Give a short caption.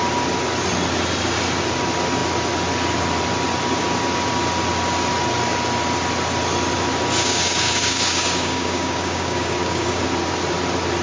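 Doosan Puma TT1800SY CNC lathe running a machining cycle, coolant spraying inside the enclosure over a steady machine noise with a thin steady whine.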